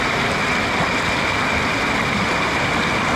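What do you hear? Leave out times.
Fast-flowing, rain-swollen rainforest stream rushing over rocks: a steady, loud rush of water.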